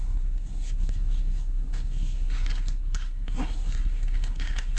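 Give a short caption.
A steady low hum with a constant tone running under it, over which come a few faint rustles and light clicks as a knife in a leather sheath is handled and set down on a table.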